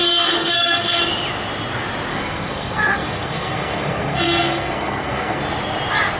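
A vehicle horn honks twice in quick succession, then gives one shorter toot about four seconds in. Crows caw in between, over a steady background of outdoor noise.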